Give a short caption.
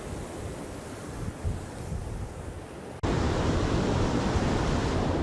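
Steady rush of a flowing river.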